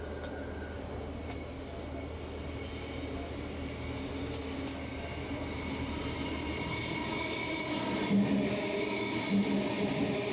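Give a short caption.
Queensland Rail electric multiple-unit passenger train arriving and slowing at the platform. Its rumble grows steadily louder as it draws near, with a steady high whine over it.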